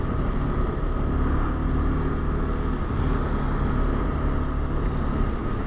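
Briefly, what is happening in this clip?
KTM 250 Adventure single-cylinder engine running steadily at low road speed, heard on board the motorcycle with tyre and wind noise.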